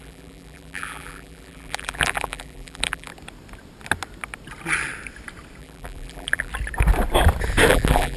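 Seawater sloshing and splashing around an action camera held at the surface, with a few sharp knocks of water on the housing. Louder, heavier splashing over the last two seconds as a snorkeler in the water comes up close to the camera.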